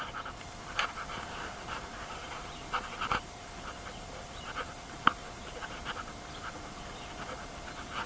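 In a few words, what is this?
dog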